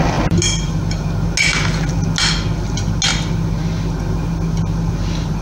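A metal spoon clinking four times against a ceramic bowl while scooping out chopped-chicken batter, over a steady low hum.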